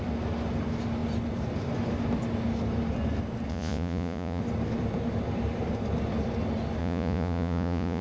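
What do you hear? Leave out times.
Steady engine drone and road noise of a moving vehicle heard from inside, with an even low hum and a few faint clicks.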